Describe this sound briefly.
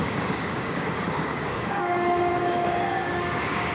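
Indian Railways express coaches passing at about 110 km/h, a steady loud rumble and rattle of wheels on rail.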